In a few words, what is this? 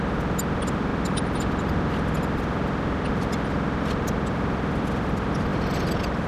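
milling machine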